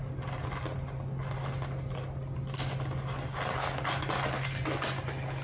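Light metallic clicks and rattles of a gold chain being handled and hooked onto the small D-rings of a lipstick case, coming thickest about halfway through. A steady low hum runs underneath.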